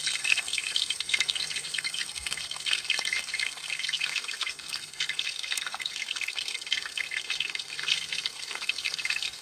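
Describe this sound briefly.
Batter-coated chicken wing pieces deep-frying in hot oil in a wide metal pan: a steady crackling sizzle.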